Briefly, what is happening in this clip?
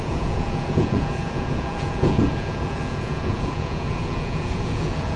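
Tram running along ballasted track: a steady rumble of wheels on rails.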